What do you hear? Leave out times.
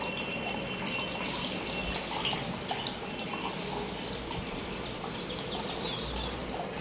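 Steady trickling and splashing of water falling from the small spouts of a homemade aquarium waterfall into the tank, with many small drips and bubbles.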